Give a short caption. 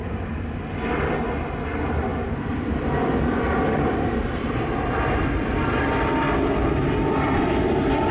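Jet airliner climbing out after takeoff, its engines a loud, noisy rumble.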